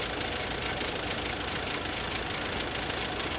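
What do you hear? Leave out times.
Electric level-crossing warning bells ringing steadily and rapidly while the crossing is closed, the signal that a train is approaching.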